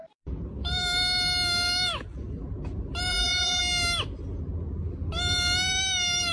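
A kitten yowling three times, each cry long, steady and high-pitched, dropping in pitch as it ends.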